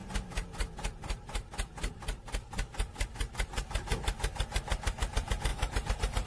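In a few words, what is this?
tractor engine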